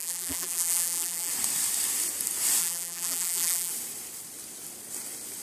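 Dry hay rustling and crackling, a high hiss that swells and fades.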